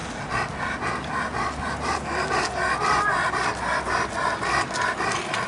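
A dog panting quickly and rhythmically, about four to five breaths a second.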